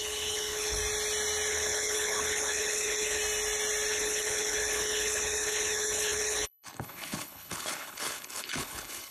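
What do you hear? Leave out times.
THISWORX 12-volt handheld car vacuum running steadily with a constant whine, its nozzle sucking up crumbs and grit from car floor carpet.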